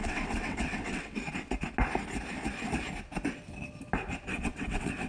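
Pestle grinding and knocking in a mortar: steady scraping with irregular knocks, two sharp ones a little over two seconds apart.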